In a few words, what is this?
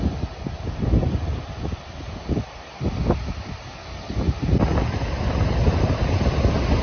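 ocean waves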